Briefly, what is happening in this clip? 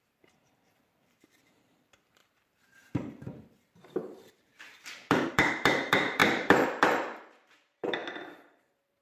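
A hammer tapping wooden dowels into a glued pine joint, in quick runs of sharp blows with short pauses between.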